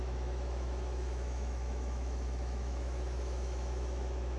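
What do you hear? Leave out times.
Telehandler diesel engine running, heard from inside the cab.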